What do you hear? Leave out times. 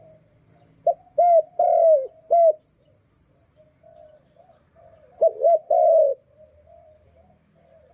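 Spotted dove cooing loudly.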